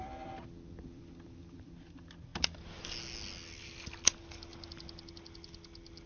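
Electric trolling motor on a fishing kayak humming steadily, its tone shifting slightly about two seconds in. Around the middle there are two sharp clicks and a brief high hiss, then a fast light ticking from about five seconds in.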